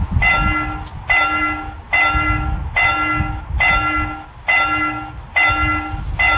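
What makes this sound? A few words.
crossing bell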